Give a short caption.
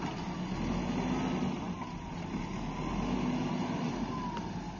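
JCB backhoe loader's diesel engine working under load as the front bucket pushes into and scoops soil. Its note swells and eases several times, with a faint whine gliding up and down in pitch.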